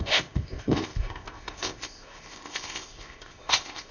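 Hands handling a cardboard trading-card box and a plastic box cutter on a cloth mat: a few scattered knocks and papery rustles, the loudest just before four seconds in as the box's flap is opened.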